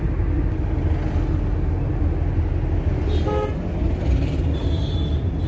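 Steady engine and road rumble inside a moving van's cabin, with a short vehicle horn toot about three and a half seconds in.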